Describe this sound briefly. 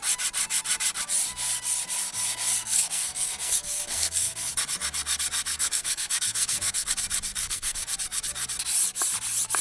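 240-grit sandpaper on a hand sanding block rubbed back and forth over a wooden cutting board: a continuous scraping in rapid, even repeated strokes. This is the medium-grit pass smoothing the board's rough surface.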